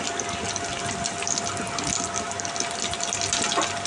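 Bread-crumbed potato and cheese donuts deep-frying in hot oil on a high gas flame: a steady sizzle with many small crackles and pops.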